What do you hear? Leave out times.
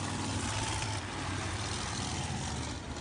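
Winged sprint cars' V8 engines running laps, the engine pitch rising and falling again and again as the cars speed up and ease off around the track.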